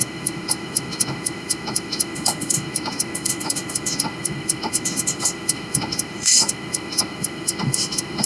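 Circa-1850 D. Delachaux Locle pocket watch's Swiss lever escapement ticking steadily, about four ticks a second, over a steady low hum. One much louder sharp click comes about six and a half seconds in.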